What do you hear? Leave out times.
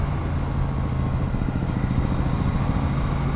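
Royal Enfield Super Meteor 650's 648 cc parallel-twin engine and exhaust under way on the road.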